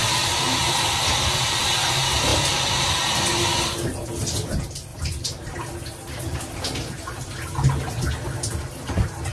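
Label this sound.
shower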